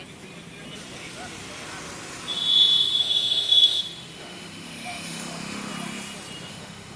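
Outdoor street background of vehicle noise and indistinct voices. About two seconds in, a louder burst with a steady high tone lasts about a second and a half, followed by a lower passing hum.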